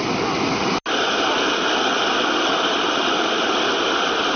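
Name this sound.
stream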